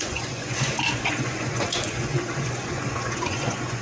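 Thick gravy sliding and plopping from a bowl into a pot of cooking chicken, over a soft steady sizzle, with a couple of light clicks from the spatula against the bowl about one and two seconds in.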